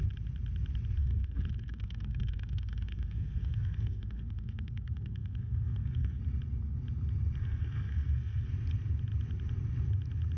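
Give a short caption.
Moving vehicle heard through an outside-mounted action camera on a snowy road: a heavy low rumble of wind and running.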